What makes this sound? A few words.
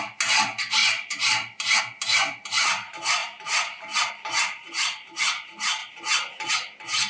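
hand file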